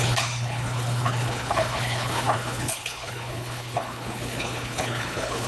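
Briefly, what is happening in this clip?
A wrench clinking and knocking against the metal base of a large electric motor frame in scattered light strikes, over a steady low hum.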